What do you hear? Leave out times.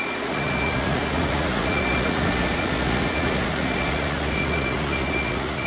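Fire station bay-door warning tones.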